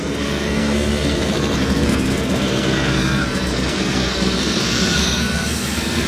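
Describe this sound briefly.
A procession of Simson two-stroke mopeds, motorcycles and scooters riding past one after another, each engine swelling and fading as it goes by. Short horn toots sound several times.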